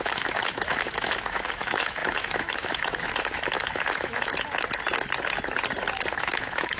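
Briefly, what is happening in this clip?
Audience applauding steadily, many hands clapping together.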